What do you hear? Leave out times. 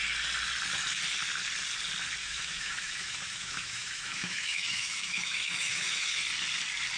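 Round scad (galunggong) frying in hot oil in a pan.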